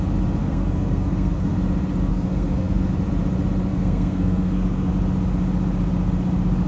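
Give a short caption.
Semi truck's diesel engine and road noise droning steadily inside the cab at highway speed.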